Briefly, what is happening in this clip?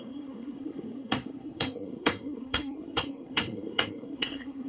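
Hand hammer striking a steel drift, driving it through a hole in a red-hot mild steel bolster plate on the anvil.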